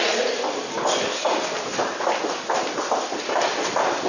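Footsteps of several people walking briskly on a hard corridor floor: sharp heel clicks, about two to three a second.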